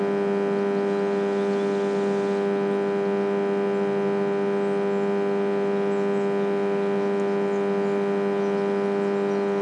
`Massive electical transformer